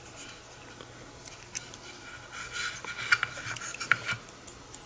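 Small plastic and metal fan-kit parts handled in the fingers: faint rubbing and light clicking, busier in the second half, with a couple of sharp ticks.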